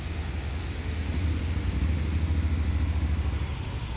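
Large maxi-scooter's engine running at low speed as it moves off, a steady low hum that grows a little louder midway.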